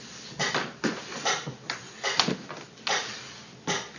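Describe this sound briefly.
High-heeled tango shoes clicking on hardwood floorboards as a dancer steps and pivots.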